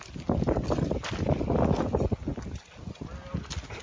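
Loud rumbling and rustling of a phone being jostled close to its microphone while a loose brick is picked up, from about half a second in until near three seconds.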